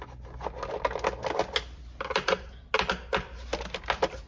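Irregular small clicks and taps of a screwdriver turning out the Torx 27 screws of a Stihl MS 291 chainsaw's plastic top cover, with a few sharper clicks a little past the middle.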